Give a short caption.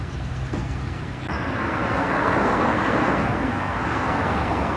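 Street ambience: a low steady hum with faint bird chirps early on.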